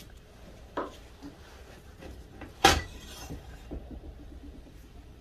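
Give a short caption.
Hand sanding of a steel knife blade cut from a circular saw blade.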